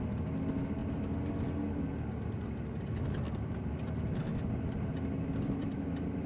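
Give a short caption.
A 2007 MCI D4500CL coach's Caterpillar C13 diesel heard from inside the cabin.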